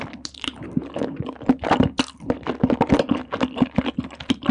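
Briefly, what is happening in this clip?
Close-miked wet chewing of rose tteokbokki, chewy rice cakes and glass noodles in a thick creamy sauce, with quick sticky mouth clicks in rapid succession.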